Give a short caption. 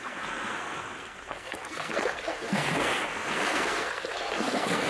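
Small waves of a calm sea breaking and washing up onto a pebble beach.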